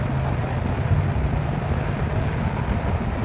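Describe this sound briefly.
Fan-shaped ground fountain fireworks firing together: a steady rushing hiss over a low rumble.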